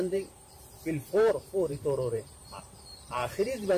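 A man speaking in short phrases, over a steady high-pitched chirring of insects such as crickets.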